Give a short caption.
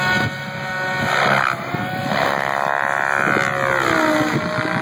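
Electric SAB Goblin 770 RC helicopter in flight, its motor whine and rotor blade noise rising and falling in pitch as it manoeuvres.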